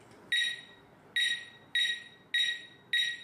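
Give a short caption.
A Visonic wireless alarm panel sounds its entry-delay warning after a door magnetic contact is opened.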